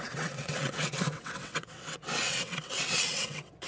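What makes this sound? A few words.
frost scraping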